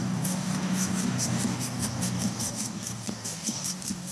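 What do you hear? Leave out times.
A knife sawing into a pumpkin's rind.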